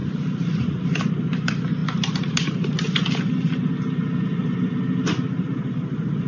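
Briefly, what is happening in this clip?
A steady low mechanical hum with a fast even flutter, under a few faint clicks from a mouth chewing soft mochi.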